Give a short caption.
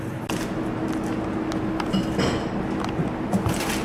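A styrofoam fish box being opened and a whole salmon lifted off its bed of ice: scattered clicks and knocks.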